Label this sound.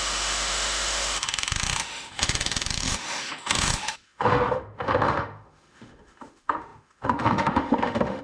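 log splitter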